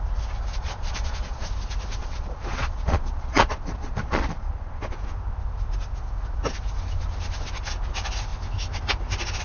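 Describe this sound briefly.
Cloth rags rustling as they are laid over a motorcycle's fuel tank, with scattered light clicks and knocks of hands and parts being handled.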